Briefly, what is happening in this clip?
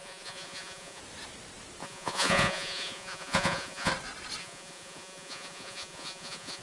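Handling noises from a pencil and fingers working over wet peat pellets in a plastic seed tray: about half a dozen short scratches and knocks.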